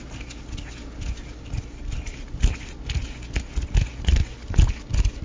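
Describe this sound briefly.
ASMR hand sounds close to the microphone: a dense run of rapid crackly finger clicks and rubbing from plucking and smoothing gestures.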